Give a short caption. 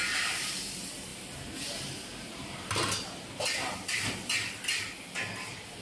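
Wok cooking over a gas burner.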